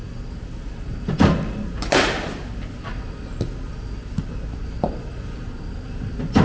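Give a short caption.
Two deliveries in cricket nets against a bowling machine.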